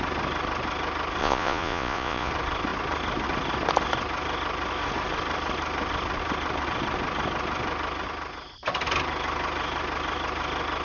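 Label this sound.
toy tractor motor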